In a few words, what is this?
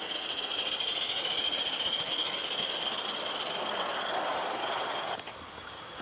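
model steam locomotive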